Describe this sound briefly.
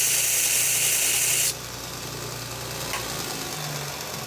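Grizzly G1015 2x72 belt grinder running.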